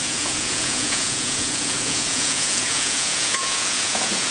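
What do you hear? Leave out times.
Cabbage, pork and yakisoba noodles sizzling steadily on a hot teppanyaki iron griddle, with metal spatulas scraping and clicking on the plate as the food is turned.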